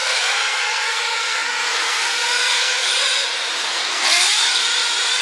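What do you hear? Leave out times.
Several radio-controlled off-road race cars running at once, their motors whining and rising and falling in pitch as they rev up and back off.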